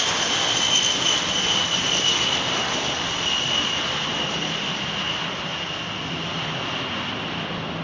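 B-52H bomber's eight TF33 turbofan jet engines at takeoff power as the aircraft lifts off and climbs away: a steady jet roar with a high whine that slowly drops in pitch, growing a little fainter near the end.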